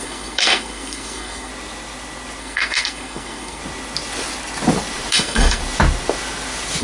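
Metal and polymer gun parts of a GSG-5 rifle being handled: a sharp click about half a second in, a quick double click around three seconds in, then a cluster of knocks ending in two low thuds as the upper receiver is set down on the wooden table.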